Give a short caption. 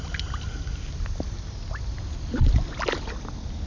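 Shallow pond water sloshing and trickling around a wading angler's hands and waders among the weeds.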